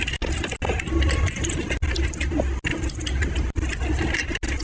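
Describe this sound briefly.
A person eating rice and chicken curry by hand: wet squishing of fingers mixing rice on the plate, with chewing and lip smacking. Many small wet clicks follow one another throughout.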